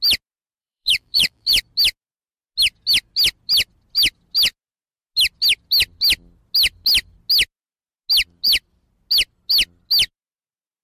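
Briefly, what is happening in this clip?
Domestic chicken chick peeping: a long series of short, high peeps, each falling in pitch, in quick runs of two to five.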